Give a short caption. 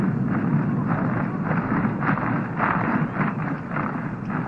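A distant massed beat from an approaching Zulu army.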